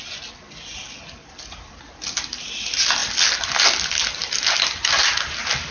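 Trading-card packs and cards being handled: irregular crinkling and rustling, which picks up about two seconds in and goes on in quick, uneven strokes.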